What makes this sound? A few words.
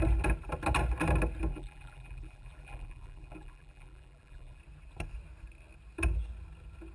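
sailboat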